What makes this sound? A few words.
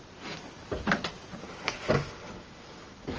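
knocks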